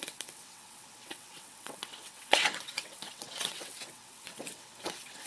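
Paper pages of a picture book being turned and the book handled: a scatter of faint rustles and clicks, the loudest about two and a half seconds in and another about five seconds in.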